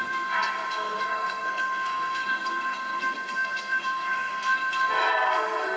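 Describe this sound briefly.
Amtrak diesel locomotive's multi-chime horn sounding in long held blasts as the train approaches, heard played back through a television's speakers in a room.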